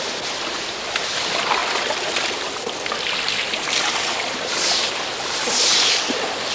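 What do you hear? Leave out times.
Water splashing as it is scooped from a river in a basket and poured over an elephant's hide, about five splashes over the steady wash of the water.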